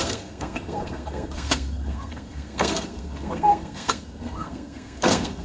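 CNC plasma table's gantry motors driving a felt-tip marker holder across sheet metal as it plots lettering and circles: a steady low hum, broken by four short swishes as the head makes quick moves.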